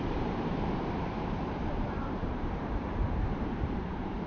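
Steady wind rumbling on the microphone over surf breaking and washing up the beach.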